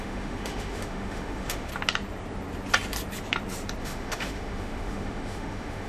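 Sheet of origami paper being handled and folded: faint crisp paper clicks and crinkles, several in the middle, over a low steady hum.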